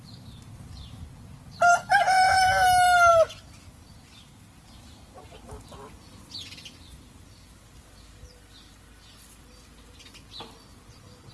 Soundscapes > Nature
Corfu - Cockrel in the Morning, Pigeons, Nature
Field-recording made in Corfu on an iPhone SE in the summer of 2025.